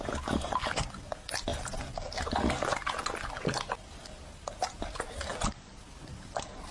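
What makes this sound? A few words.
dog chewing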